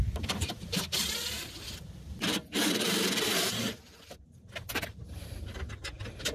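Cordless drill-driver spinning out a bumper-end fastener: a short run about a second in, then a longer run of about a second and a half. Light clicks of handling follow.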